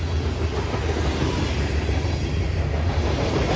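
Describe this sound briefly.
Freight train of covered hoppers and gondolas rolling past close by: a steady rumble of steel wheels on rail with repeated clicks, swelling and easing as the cars go by.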